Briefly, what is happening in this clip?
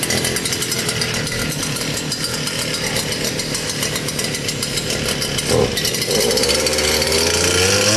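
Stihl FS250 brushcutter's two-stroke engine pull-started: a couple of quick pulls.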